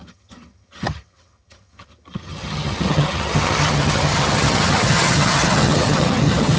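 A white plastic sled loaded with split firewood being dragged over snow: a steady, loud scraping hiss that starts about two seconds in, after a few light knocks of wood.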